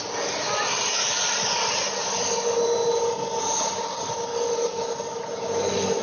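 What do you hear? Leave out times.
Compass Warp 360 RC helicopter in flight.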